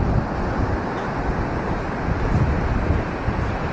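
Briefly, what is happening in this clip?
Surf breaking on a sandy beach with wind buffeting the microphone in gusts.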